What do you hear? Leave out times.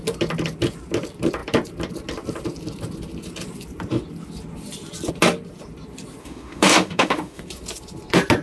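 Hand tools working on dirt-bike front-end parts, making scattered metallic clicks, clinks and knocks.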